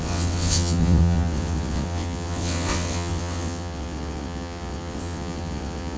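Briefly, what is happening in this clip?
Steady low rumble of a moving car's engine and tyres heard from inside the cabin of a 2011 Acura TSX.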